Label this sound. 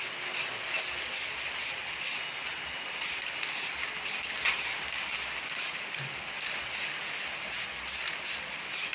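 spray can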